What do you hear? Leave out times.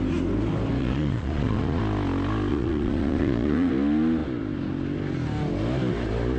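KTM 450 SX-F's single-cylinder four-stroke engine heard on board while it is ridden hard on a dirt motocross track, its pitch rising and falling over and over as the throttle is opened and shut.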